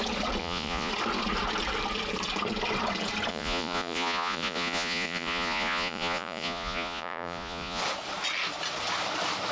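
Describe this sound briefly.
Water running and splashing.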